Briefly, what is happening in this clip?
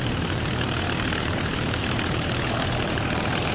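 P-51 Mustang's V-12 piston engine running steadily on the ground, its propeller turning.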